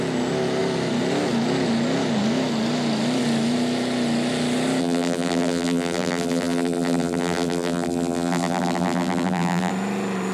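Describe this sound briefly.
Diesel pickup engine in a 2.6-inch-turbo pulling class running flat out under full load while dragging a weight transfer sled.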